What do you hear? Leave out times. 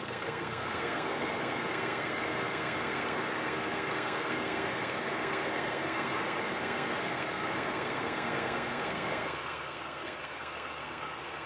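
Bacharach diesel injection pump test stand starting up and running a VE rotary injection pump fitted with PowerJet injectors, a steady mechanical buzz and whine during a fuel-flow test.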